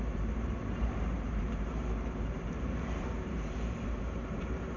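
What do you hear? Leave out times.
A road vehicle's engine running and its road noise heard from inside the cabin while driving in city traffic: a steady low rumble whose engine note shifts in pitch as the speed changes, with occasional rattles and clicks.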